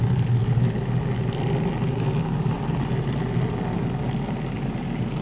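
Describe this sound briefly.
N-scale model freight train, double-headed by two Minitrix V160 diesel locomotives, running past on the track with a steady rumble that swells a little and eases again.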